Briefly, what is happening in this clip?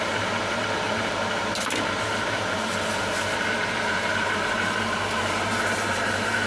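Electric tahini mill grinding sesame seeds.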